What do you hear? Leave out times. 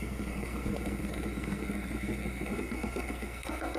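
Skateboard wheels rolling on smooth concrete, a steady low rumble.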